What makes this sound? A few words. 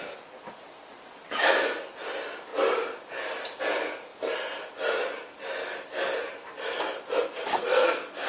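breathing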